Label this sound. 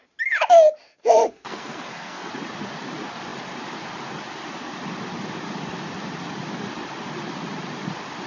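stream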